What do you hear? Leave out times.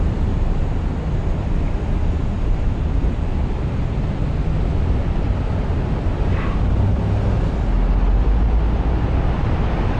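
Steady low rumble of city traffic and road noise from a car driving along a street.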